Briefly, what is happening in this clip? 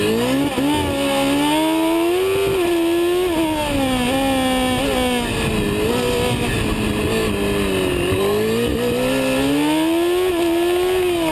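Formula Student race car's engine heard onboard.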